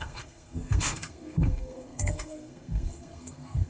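Small Phillips screwdriver backing a tiny screw out of the bottom plate of an HO-scale model locomotive. Faint clicks and light knocks of the tool, screw and plastic chassis come every second or so.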